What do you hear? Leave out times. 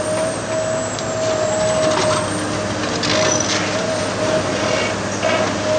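Large hydraulic demolition excavator running steadily, its diesel engine and hydraulics giving a constant drone with a held tone.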